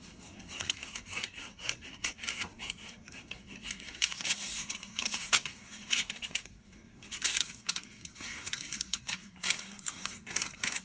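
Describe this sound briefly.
Close handwork on an electric guitar during a setup.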